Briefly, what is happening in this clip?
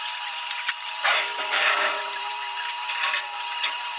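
Metal fabrication work on a steel sheet-metal cabinet.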